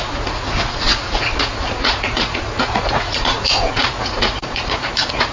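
Biting and chewing a chocolate-coated ice cream bar studded with nut pieces, close to a clip-on microphone: the coating cracks and crunches in irregular sharp clicks, several a second.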